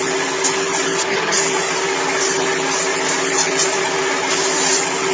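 Airbrush spraying paint in short repeated bursts of air hiss as the trigger is worked, over a steady hum.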